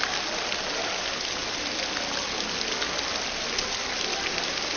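Steady hiss of the diving pool's water in an indoor venue, with a couple of faint ticks.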